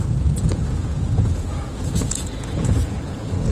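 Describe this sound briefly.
Car driving on a wet road in rain, heard inside the cabin.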